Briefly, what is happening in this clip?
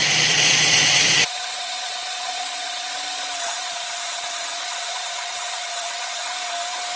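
EFCO TD-03 portable lathe running under its motor while a carbide tool bit cuts the valve seat of a steam safety valve, a steady machine drone with cutting noise.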